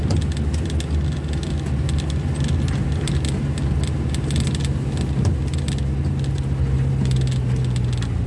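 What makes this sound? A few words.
car interior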